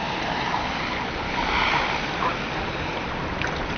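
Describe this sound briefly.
A jet aircraft passing overhead.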